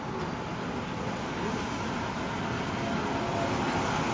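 Diesel locomotive A25 016 approaching slowly, its engine running with a steady low rumble that grows louder as it comes closer.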